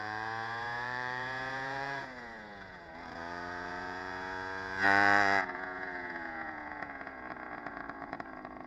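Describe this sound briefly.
Stadion S11 moped's 50cc two-stroke engine running on the move, its pitch rising and falling with the throttle.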